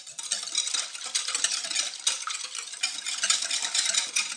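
Wire balloon whisk beating a thin mixture of egg yolks, coffee, milk and sugar in a glass bowl: a rapid, continuous run of wet sloshing strokes with the wires clicking and scraping against the glass.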